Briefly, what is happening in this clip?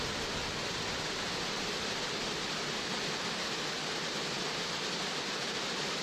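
St Columba Falls, a 90-metre waterfall, and the rocky creek below it: falling and cascading water rushing steadily and evenly.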